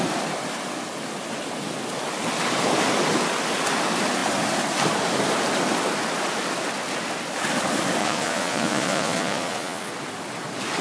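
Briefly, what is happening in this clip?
Small bay waves breaking and washing up a sandy shore.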